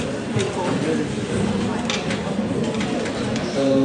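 Indistinct murmuring of many audience voices in a hall, with no single clear speaker.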